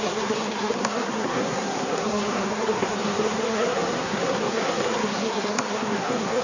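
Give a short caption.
Honeybees buzzing in numbers: a steady droning hum.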